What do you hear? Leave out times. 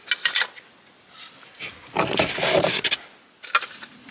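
Camping gear being handled and set up: a string of irregular rustles, knocks and clatters with short pauses between them.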